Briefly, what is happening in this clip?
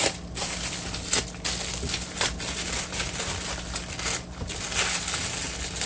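Thin plastic bag crinkling and rustling as it is wrapped and squeezed tightly around a tortilla wrap.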